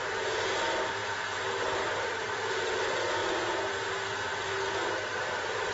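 JET benchtop wood lathe spinning a small spindle blank as a turning tool cuts it: a steady machine noise with a wavering hum that rises and falls as the tool works the wood.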